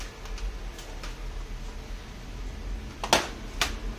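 Two sharp clicks about half a second apart, the first the louder, over a steady low hum.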